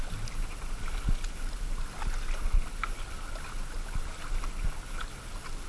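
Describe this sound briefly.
Kayak paddle dipping and splashing in calm river water as a kayak is paddled along, over a steady low rumble on the microphone.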